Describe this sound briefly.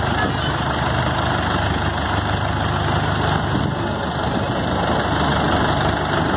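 Vintage road roller's engine running at a steady idle.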